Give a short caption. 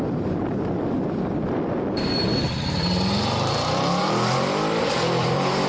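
Ferrari 488 and Lamborghini Huracán engines accelerating hard several times. The pitch climbs through each gear and drops back at each shift.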